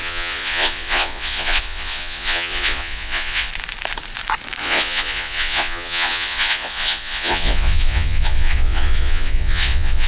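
Metal spoon scraping and clicking against a metal mess tin as rice is stirred, a quick run of short sharp clicks. Near the end a loud low rumble comes in and covers the rest.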